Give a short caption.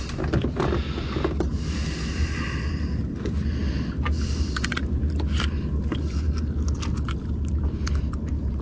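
Steady low rumble under many small clicks, taps and scrapes from a flounder being handled and unhooked over a boat deck.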